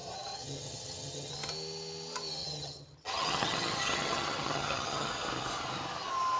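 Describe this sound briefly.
Whine of a 1/16-scale RC tractor's electric drive motors and gearboxes as it drives and manoeuvres, the level stepping up and down several times.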